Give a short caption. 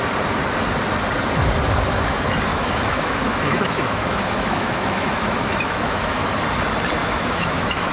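Mountain stream water rushing steadily, a constant full hiss-like roar.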